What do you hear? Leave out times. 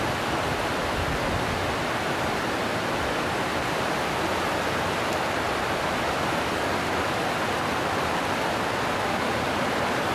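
Shallow rocky river rushing steadily over small rapids and boulders.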